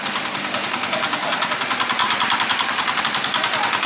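An engine idling, with a fast, even pulse of about eight to ten beats a second.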